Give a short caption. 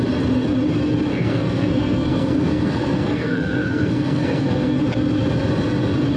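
Freight train hopper cars rolling steadily past on the rails.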